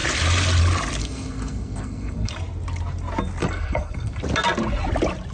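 Water poured from a jug into a pot of mutton curry, the pour stopping a little over half a second in. Then scattered short pops as the pot heats over a wood fire.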